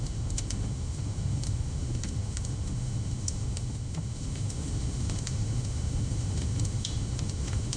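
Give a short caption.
Wood fire burning in a fireplace: a steady low rumble with frequent sharp crackles and spitting pops at irregular intervals.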